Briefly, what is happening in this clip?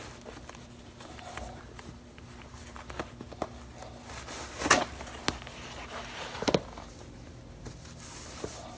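Adidas Gazelle sneakers scuffing and tapping on a hard floor as they are handled on the feet, with sock fabric rustling. A few sharp knocks stand out.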